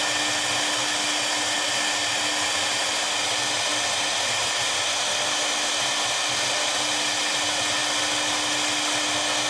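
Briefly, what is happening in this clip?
The two spindles of a double-spindle CNC router run steadily while their V-bits engrave a pattern into a board, giving a constant whine over a cutting hiss.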